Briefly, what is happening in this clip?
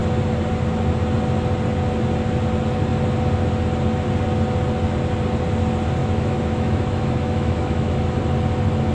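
Excavator diesel engine idling, heard from inside the operator's cab.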